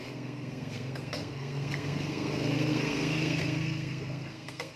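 Yamaha Mio Soul i 115 scooter's small single-cylinder engine running at idle. It grows louder toward the middle and eases off near the end, with a few light clicks.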